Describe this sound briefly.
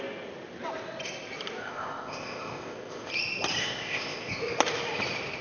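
Irregular sharp hits of badminton rackets on shuttlecocks and players' footfalls on the court, echoing in a large sports hall.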